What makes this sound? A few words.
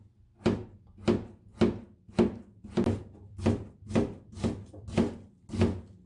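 knife chopping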